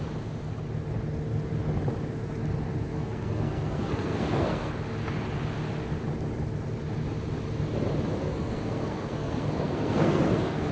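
Boat engine running at a steady hum, with wind on the microphone and rushing water that swells twice, about three and a half and nine and a half seconds in.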